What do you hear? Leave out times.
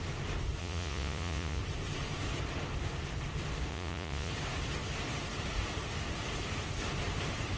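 Heavy rain pelting a truck's windshield and cab in a thunderstorm downpour, heard from inside the moving cab over a steady low hum of engine and road noise.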